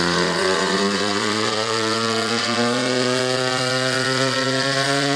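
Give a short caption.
Homemade single-cylinder four-stroke glow model engine with a one-valve rotary-valve cylinder head, running at high revs on a dyno test bench during a power run.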